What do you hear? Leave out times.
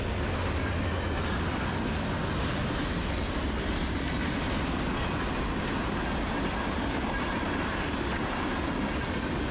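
Freight train cars rolling past close by: a steady, loud rumble and clatter of steel wheels on the rails.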